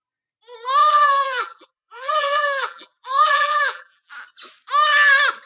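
Newborn baby crying: four wails of about a second each with short pauses for breath, and a brief whimper between the last two.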